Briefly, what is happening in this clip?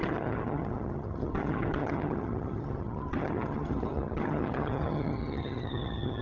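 Fireworks display.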